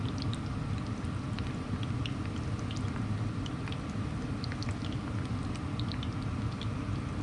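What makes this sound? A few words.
deep frying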